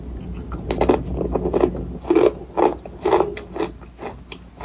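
Close-up chewing of a Pringles Wavy potato chip: a quiet run of irregular crunches that thin out and fade toward the end.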